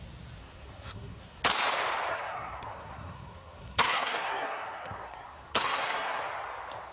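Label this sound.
pistol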